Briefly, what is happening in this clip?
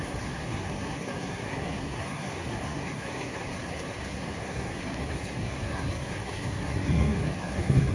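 Steady heavy rain.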